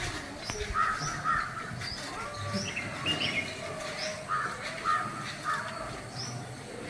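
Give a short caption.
Birds calling: a run of short, evenly repeated high chirps with harsher, crow-like calls among them.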